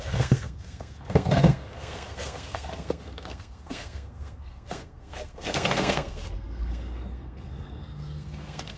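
Cardboard box and packing being handled: flaps pulled open and cardboard shifted, with a few short knocks and rustles, the loudest about one and a half seconds in and a longer rustle near the middle. A faint steady low hum comes in near the end.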